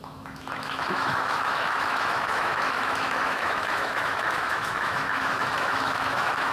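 Audience applauding, starting about half a second in and holding steady, a little louder near the end.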